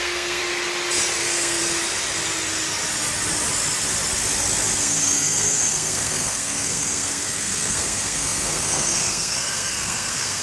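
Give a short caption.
Table saw resawing a thick reclaimed-wood board, splitting it in half through its thickness, the blade cutting steadily.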